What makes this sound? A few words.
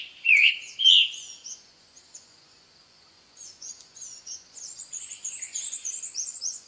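scarlet tanager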